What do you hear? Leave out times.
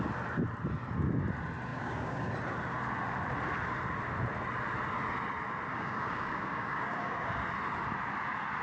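Steady noise of car traffic on the causeway road alongside the bike path.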